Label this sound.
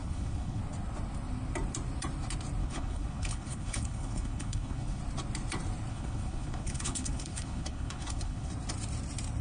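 wrench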